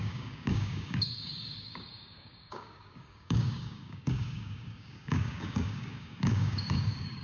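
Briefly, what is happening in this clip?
Basketball dribbled on a hardwood gym floor.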